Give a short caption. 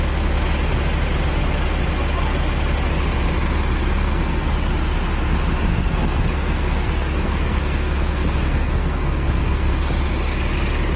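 Steady roadside traffic noise with double-decker buses running.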